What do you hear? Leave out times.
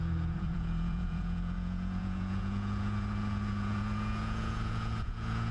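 Sport motorcycle engine running at speed, recorded from a camera mounted on the bike, under a steady rush of wind and road noise.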